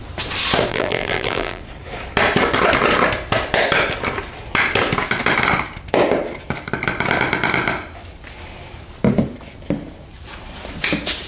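Plastic funnel jiggled and tapped in the fill opening of an abrasive blaster tank to shake baking soda down into it: four bouts of rapid rattling taps, then a few separate knocks near the end as the funnel comes off.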